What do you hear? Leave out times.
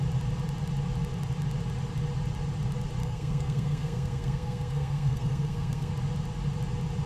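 Brooks River rushing through the rapids below Brooks Falls: a steady, deep rushing sound with no break.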